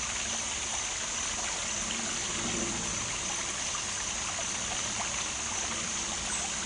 Owl Creek, Queeny Park, Town and Country, Missouri, USA - Owl Creek Crossing
Recording off trail crossing Owl Creek in Queeny Park
Missouri, United States, 16 August 2022, ~19:00